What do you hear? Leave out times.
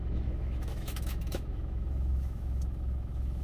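Truck engine idling with a steady low rumble, heard inside the cab.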